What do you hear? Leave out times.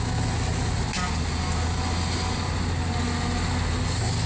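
Caterpillar crawler excavator's diesel engine running under load, with a hydraulic whine that rises and falls a little as the boom and bucket dig soil and swing it into a dump truck. A few sharp knocks of the bucket and stones are heard along the way.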